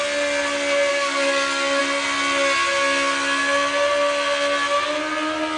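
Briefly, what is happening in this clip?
Sportbike engine idling with a couple of short blips.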